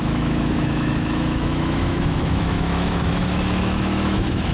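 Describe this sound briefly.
Motorcycle engine running while riding, with wind and road noise.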